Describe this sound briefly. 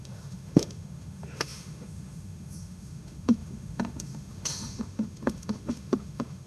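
Scattered sharp clicks and taps over a steady low hum, with a quick run of about six clicks late on.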